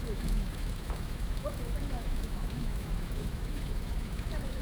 松山文創園區, Taipei City - Thunder
Rainy Day, Thunder
Taipei City, Taiwan, 9 September 2016, ~18:00